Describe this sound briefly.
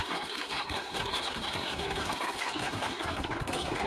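A small motor running with a fast mechanical rattle.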